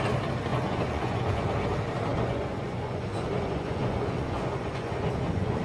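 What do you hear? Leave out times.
Gear-cutting machine, likely a gear hobber, cutting teeth into a stack of steel motorcycle sprocket blanks: a steady, loud mechanical running and grinding of the cut.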